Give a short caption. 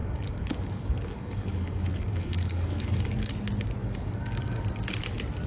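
Plastic courier mailer bag being handled and crinkled, a continuous rustle broken by many small crackles and a few sharp clicks.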